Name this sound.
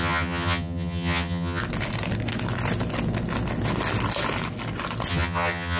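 foil wrapper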